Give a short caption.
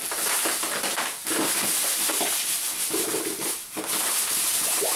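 Granulated sugar pouring out of a paper bag into a plastic bucket as a steady hiss, with the paper bag crinkling and rustling as it is opened and tipped.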